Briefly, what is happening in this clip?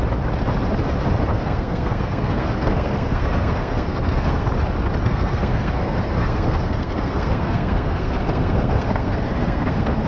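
Wind buffeting the microphone and water rushing under a windsurf board sailing at speed, about 55 km/h: a steady, loud rush of noise, heaviest in the low end.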